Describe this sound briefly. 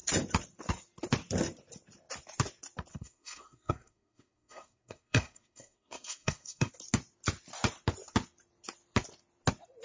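Basketballs bouncing on a concrete driveway and hitting a portable hoop's backboard and rim: a long run of separate thuds and bangs, sometimes several in quick succession.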